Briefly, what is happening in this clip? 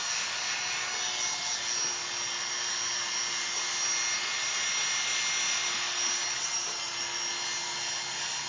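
Oster Classic 76 barber's hair clipper running steadily with a hum and hiss as its blade cuts hair, pushed up the back of the head against the grain.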